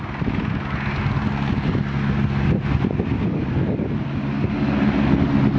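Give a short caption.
Airbus H125 helicopter hovering low as it comes in to land: its main rotor gives a fast, steady chop over the running single turbine engine.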